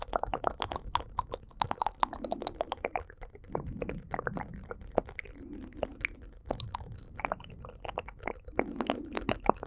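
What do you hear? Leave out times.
Close-miked wet mouth sounds: a dense, irregular run of tongue clicks and lip smacks, with softer mouth noises in between.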